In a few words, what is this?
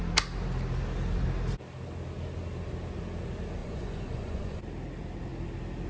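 machinery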